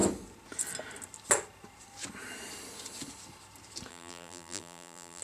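Light clicks and knocks of steel parts being handled as a tapered roller bearing and seal are worked down over a spindle and plastic bearing adapter, with a soft scraping in the middle.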